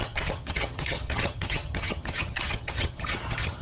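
A deck of tarot cards being shuffled by hand: a continuous, irregular run of quick papery flicks and slaps.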